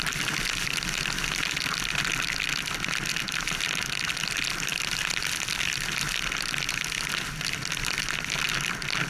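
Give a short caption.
Heavy rain pelting a car's windshield and roof while driving, a dense steady patter over low road and tyre noise.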